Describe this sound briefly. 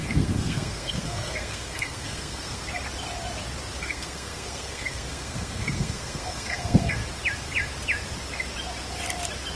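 Birds calling outdoors.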